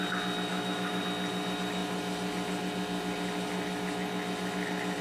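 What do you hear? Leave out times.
Bezzera espresso machine's pump humming steadily during a double-shot extraction.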